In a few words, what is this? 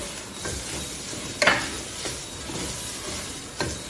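frying food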